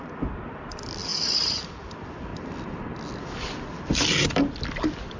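Scraping and rubbing of fishing gear being handled on a plastic kayak, over a low wash of water against the hull. A louder, sharp scrape comes about four seconds in.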